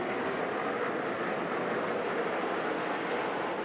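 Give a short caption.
A pack of NASCAR Camping World Truck Series race trucks running on track, their V8 engines blending into a steady drone with faintly wavering pitches.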